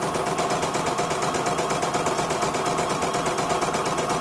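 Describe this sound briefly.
CNY E900 portable embroidery machine stitching a design, its needle running at a fast, even rate while the embroidery unit steps the hoop along.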